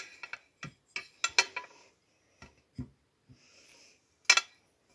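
Handling noises: a scattering of sharp clicks and taps as a clear plastic food container is moved about, several close together in the first two seconds and a louder pair near the end.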